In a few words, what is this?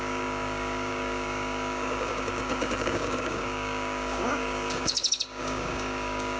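massage gun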